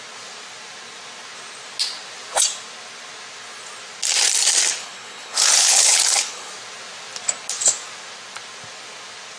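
Plastic jars and a plastic flip-cap syrup bottle handled on a kitchen counter: a few light clicks and knocks, and two short scraping rustles in the middle, which are the loudest sounds.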